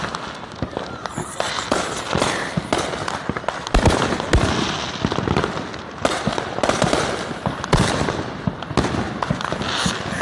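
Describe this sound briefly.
Fireworks going off one after another: many sharp bangs and pops at irregular intervals over a steady crackling background.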